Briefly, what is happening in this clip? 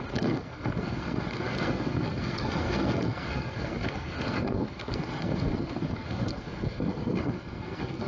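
Dog sled moving along a snowy trail: the runners scrape and hiss on the snow, with frequent knocks and rattles from the sled, and wind on the microphone.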